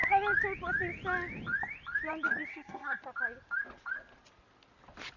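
Car alarm siren cycling through its tones: fast repeated rising whoops, then a few falling warbling notes, cutting off about four seconds in.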